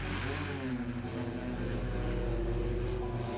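Opener BlackFly's eight electric propellers running as the craft lifts off, a steady multi-tone whirring hum with a brief shift in pitch about half a second in.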